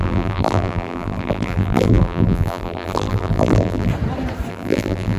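Soft tennis rally: a rubber soft-tennis ball is struck by rackets and bounces on the court, giving a series of sharp pocks roughly a second apart. The loudest comes about one and a half seconds in.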